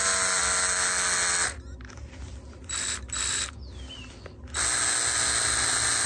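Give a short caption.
DeWalt DCD776 cordless drill/driver run with nothing to cut.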